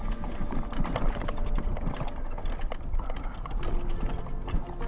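Mobility scooter rolling over a rough dirt trail, a fast irregular clatter of its wheels and frame rattling over the bumps.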